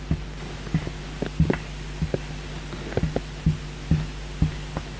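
Marker pen writing on a whiteboard: short, irregular strokes and taps, roughly two a second, over a faint steady hum.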